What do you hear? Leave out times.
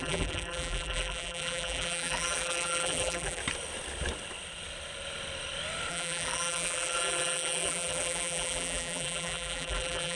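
Engine running with its pitch rising over and over in repeated sweeps.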